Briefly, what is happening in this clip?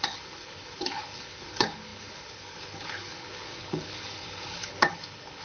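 Chicken pieces frying in soy sauce in a nonstick pan, a steady sizzle under irregular sharp clicks and scrapes of a spatula against the pan as it is stirred.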